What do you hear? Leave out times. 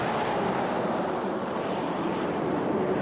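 Semi-trucks passing close on a highway.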